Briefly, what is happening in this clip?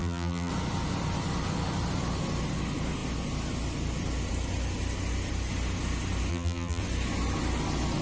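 Twin engines of an engine-driven high-pressure drain jetter running together, driving the pumps to build pressure.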